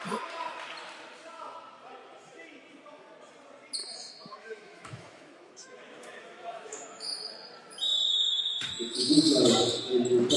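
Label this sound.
buzzer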